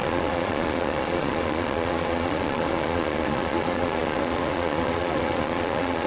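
Steady indoor hum and hiss, like a fan or other running appliance, with two faint high ticks near the end.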